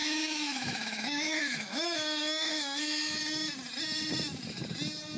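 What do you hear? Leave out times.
HPI Savage radio-controlled monster truck's motor buzzing at a high pitch as it drives across grass. The pitch rises and falls with the throttle.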